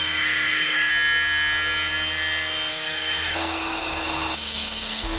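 Angle grinder cutting metal with a steady grinding whine. About three seconds in it stops, and a Ryobi cordless drill runs in its place. The drill's pitch drops for about half a second and then rises again.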